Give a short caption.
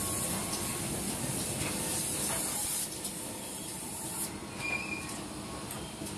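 Ceramic tableware production-line machinery running.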